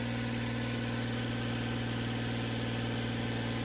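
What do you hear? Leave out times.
A 40-year-old John Deere tractor's diesel engine running steadily, loud and even.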